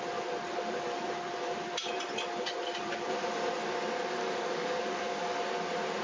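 Rikon bandsaw with a DVR motor running free after a cut, a steady hum made of several tones. A high cutting hiss stops in the first moments, and a few light clicks come a little over one and a half seconds in.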